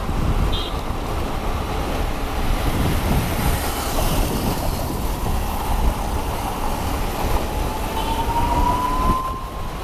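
Wind rushing over the microphone with the Suzuki scooter running at road speed, plus tyre and traffic noise. Over the last few seconds a faint whine rises steadily in pitch as the scooter speeds up.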